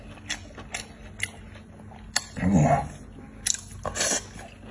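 Close-up mouth sounds of a person eating cooked sea snail meat: wet smacking clicks, then a louder wet bite and chew as the meat goes into the mouth near the end.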